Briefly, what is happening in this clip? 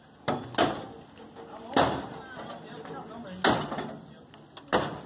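Axe chopping through the sheet-steel cab of an old FNM truck.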